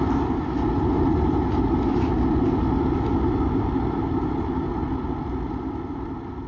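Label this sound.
boat engine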